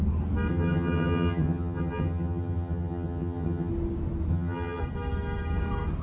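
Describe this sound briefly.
A car horn sounding at a stopped street scene.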